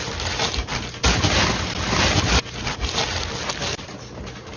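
Clear cellophane wrapping crinkling and rustling with sharp crackles as it is pulled off a gift basket, dying down about three and a half seconds in.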